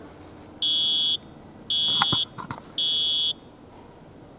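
First Alert smoke detector's piezo horn beeping three times, each beep a steady shrill tone about half a second long, about a second apart. The repairer judges it not loud enough and takes this for a sign that the unit has gone bad.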